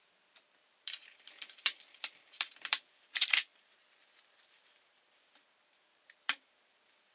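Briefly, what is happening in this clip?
Steel connecting rods and pistons from a BMW M52 engine build clinking and knocking against each other and the bench as the rods are fitted into the pistons. Sharp metallic clicks come in groups.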